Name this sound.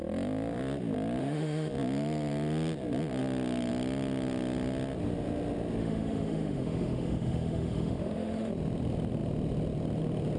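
motorcycle engine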